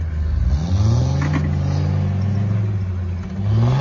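An off-road SUV's engine revving in snow: the pitch climbs about a second in, holds, drops, then climbs again near the end, with a little clatter in between.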